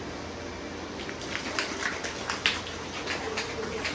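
Homax wall-texture aerosol can being shaken, its mixing ball rattling inside in faint, quick, irregular clicks that start about one and a half seconds in.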